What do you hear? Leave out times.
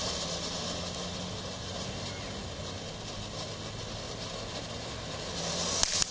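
TNT Magic Seashell ground fountain firework hissing steadily as it sprays sparks.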